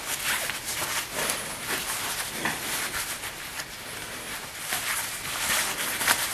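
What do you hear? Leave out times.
Necktie being tied right at the microphone: cloth rustling, swishing and rubbing against a shirt collar in irregular strokes.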